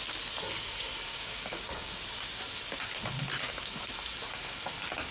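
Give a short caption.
Diced bacon and Katenschinken sizzling steadily in hot oil in a cast-iron Dutch oven. Scattered clicks and scrapes.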